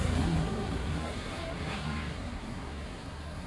vancouver, columbia street, small alley
homeless people with shopping carts and pigeons in a small alley in the early afternoon
soundmap international
social ambiences/ listen to the people - in & outdoor nearfield recordings